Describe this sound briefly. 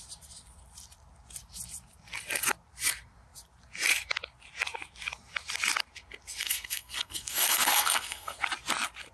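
Rubber-gloved hands handling a coiled charging cable and a cardboard accessory tray.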